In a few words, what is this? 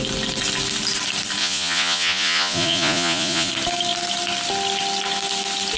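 frying oil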